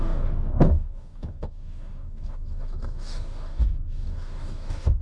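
A sharp click about half a second in, then a few light knocks and two low thumps later on, over a steady low rumble: handling noises from the fittings of a parked 2022 Lexus NX 350.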